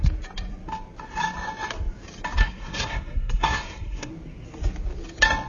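A pied crow working a wooden stick inside a glass jar: irregular scraping and rubbing of wood against glass, with short scratches, loudest near the end.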